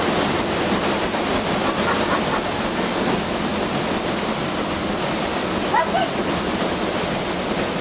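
Sternwheel paddle of the riverboat Natchez turning and splashing through river water: a steady rush of water noise.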